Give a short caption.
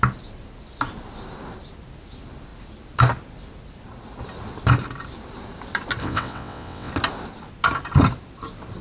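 Irregular clicks, knocks and light metallic clatter as a hand-held circular saw is taken apart on a wooden workbench: its aluminium base plate and guard handled and tools picked up and set down.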